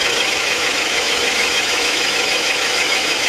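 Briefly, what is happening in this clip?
End mill on a Rottler F90Y CNC machine cutting into an engine block's head gasket deck, circling a water hole to open it up for repair.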